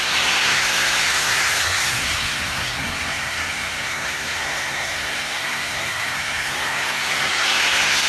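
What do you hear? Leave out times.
Lionel Union Pacific 2023 model train running on its three-rail track, a steady rolling rumble and hiss of wheels and motor.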